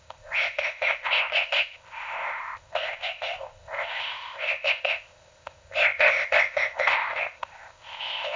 綠屋民宿, 桃米里 Taiwan - Frogs chirping
Frogs chirping
Zoom H2n MS+XY
Puli Township, Nantou County, Taiwan, 6 October, 18:33